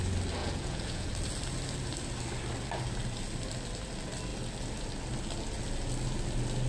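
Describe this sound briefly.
Meat sizzling steadily on an electric grill pan, with a few sharp clicks as it is cut with kitchen scissors and handled with chopsticks.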